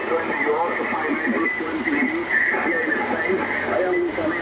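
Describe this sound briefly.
Single-sideband voice from the other station on the 40-metre band, received on a Yaesu FTDX5000 transceiver: continuous thin, narrow-band speech over band noise.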